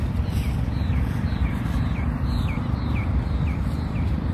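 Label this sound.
bird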